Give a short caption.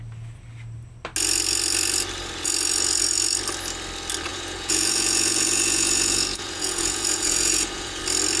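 Electric scroll saw running and cutting through wood, its noise rising and falling as the piece is fed and turned against the blade.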